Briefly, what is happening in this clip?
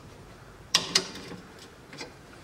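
Metal wrench and socket working the strut-to-steering-knuckle bolts of a car's front suspension: sharp metallic clicks and clinks in three short clusters, the last one louder with a brief ringing tail.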